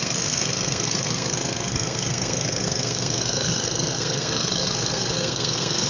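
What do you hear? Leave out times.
Motor-driven water pump running steadily as it drains a catfish earthen pond, with a fast, even chugging and a steady high hiss above it.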